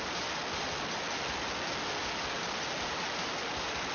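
Jet fighter's engines running at full power on a carrier catapult just before launch: a loud, steady rushing noise that does not change.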